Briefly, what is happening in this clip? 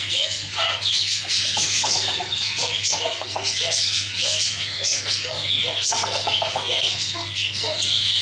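Aseel chickens (a rooster, hens and chicks) clucking in short, scattered calls while moving about loose, over a constant high-pitched chirping of small birds.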